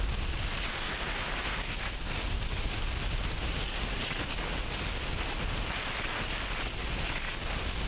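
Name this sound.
wind noise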